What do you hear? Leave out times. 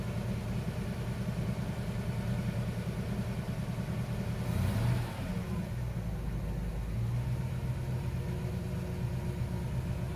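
Chris-Craft Catalina 281's port 305 cubic-inch V8 inboard marine engine idling steadily on a test run.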